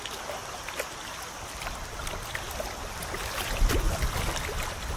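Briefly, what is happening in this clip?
Small waves lapping at a lake shore.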